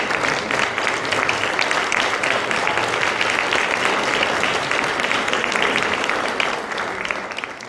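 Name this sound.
audience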